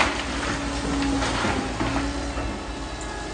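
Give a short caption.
Liebherr R940 Demolition crawler excavator running steadily, its engine note swelling and easing with load, with metallic squeals and knocks.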